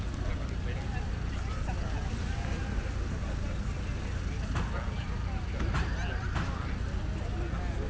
Red Way, York, UK - Farndale Show Soundscape ...
Farndale Show Soundscape ... sounds from the show ground ... stood close to a falconry display team ... lavalier mics clipped to baseball cap ... the bird calling is a lanner saker peregrine hybrid ... voices ... public address system ... dogs ... all sorts of everything ... etc ...